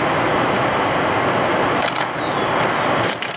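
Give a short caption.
Steady rushing background noise.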